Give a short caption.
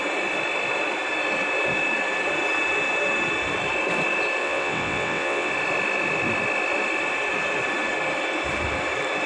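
Radial drill machine turning a boring bar through an excavator bucket's pin bores during line boring: a steady mechanical running noise with a high whine of a few held pitches.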